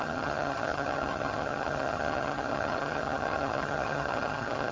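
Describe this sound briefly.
Steady hum of an idling car engine, unchanging throughout.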